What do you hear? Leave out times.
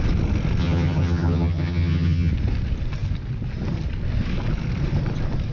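Mountain bike riding a dirt singletrack: wind buffeting the camera microphone in a steady low rumble, with tyres rolling over dirt and rocks and the bike rattling in frequent short knocks and clicks.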